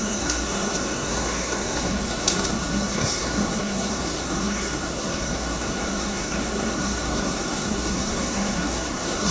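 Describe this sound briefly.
Strawberry-rhubarb jam bubbling at a full boil in a stainless steel pot, stirred slowly with a wooden spoon, with scattered light knocks of the spoon against the pot over a steady hum.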